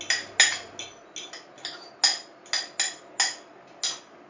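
A metal fork scraping and knocking against a ceramic bowl in a quick, irregular run of clinks, as wet egg-and-minced-beef filling is scraped out into a frying pan.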